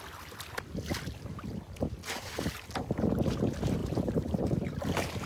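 Wind rumbling on the microphone over the splash of kayak paddle strokes in the water. The wind is heaviest in the second half.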